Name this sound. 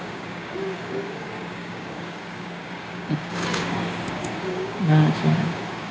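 room tone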